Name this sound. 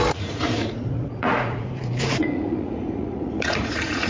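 coffee machine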